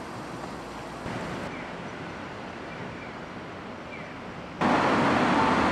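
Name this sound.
train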